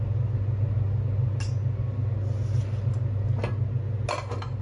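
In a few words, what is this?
spoon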